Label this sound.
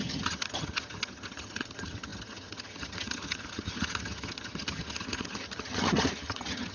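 campfire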